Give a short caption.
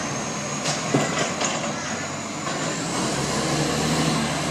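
Iveco side-loader recycling truck's diesel engine running as it moves and stops between bins, with several short hisses of its air brakes.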